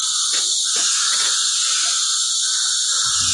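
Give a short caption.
Tropical rainforest insect chorus: a steady, shrill, high-pitched buzz, with a lower chirring trill that pulses on and off over it. A few brief clicks stand out now and then.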